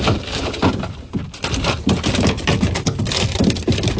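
Rapid, irregular knocks and splashing of a hooked striped bass being landed, thrashing in the water and against a plastic sit-in kayak.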